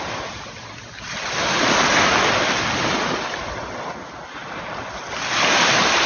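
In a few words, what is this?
ocean surf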